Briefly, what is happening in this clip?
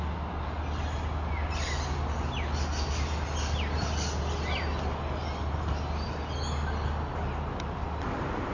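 A steady low motor rumble, like traffic or a vehicle engine.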